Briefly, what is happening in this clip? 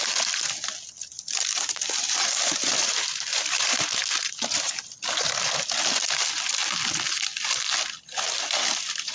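Fresh green palm fronds rustling and crackling as they are handled, woven and pulled tight by hand, in busy irregular bursts.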